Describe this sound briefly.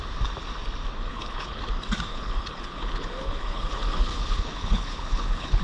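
Sea water rushing and splashing around a stand-up paddleboard as it rides through breaking surf, with wind buffeting the microphone as a steady low rumble.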